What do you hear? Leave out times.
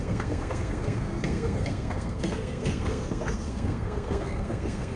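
Freight cars, covered hoppers and tank cars, rolling slowly past with a steady rumble and irregular clicking of wheels on the rails.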